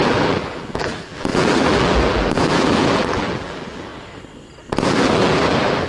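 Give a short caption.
Maxsem MC099 'Speed Fireworks' 25-shot, 1.2-inch (30 mm) firework cake firing in sequence.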